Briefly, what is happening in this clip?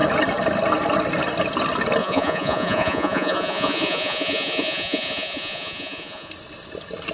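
Scuba diver breathing through a regulator underwater.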